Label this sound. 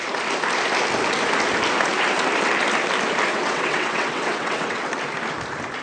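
applause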